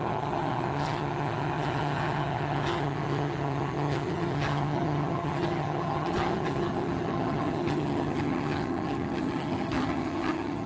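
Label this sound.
engine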